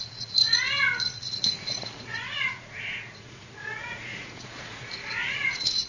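Adult Bengal cat, the kittens' mother, meowing over and over: about five short calls, each rising then falling in pitch, roughly one a second.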